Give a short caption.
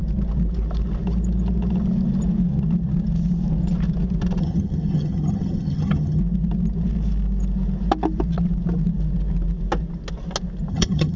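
Jeep engine running at steady low revs while driving over a rough dirt track, with a few sharp knocks and rattles scattered through.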